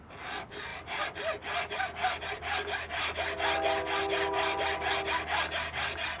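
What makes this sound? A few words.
hacksaw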